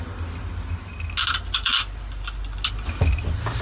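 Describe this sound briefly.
Metal clinking of a wrench and loose bolts and hardware while a seat-belt mounting bolt is worked on, in scattered sharp clicks.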